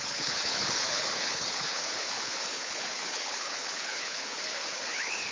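Sea surf breaking and washing up a sandy beach, a steady rush with a louder hiss of foam from about half a second in that eases off after a second or so.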